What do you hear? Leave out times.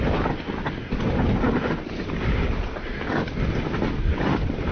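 Mountain bike ridden fast down a rough, shaley trail: tyres crunching and rolling over loose stones, with the bike rattling and knocking repeatedly throughout.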